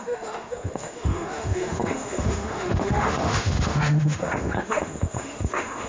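Footsteps on a hard hallway floor, a loose run of uneven clicks and knocks, with faint talking in the background.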